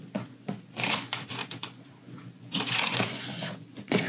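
Scattered computer keyboard and mouse clicks from shortcut-driven image editing, a few separate keystrokes rather than steady typing. A loud rush of noise lasting about a second comes about three seconds in.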